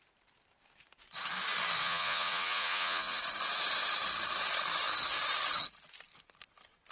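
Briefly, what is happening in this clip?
Milwaukee M12 Fuel Hatchet cordless pruning saw cutting through a limb about 3 inches thick, its motor and chain whining steadily in four runs with stops between. The stops fit the saw halting mid-cut, which the owner guesses is the battery cutting out in the cold.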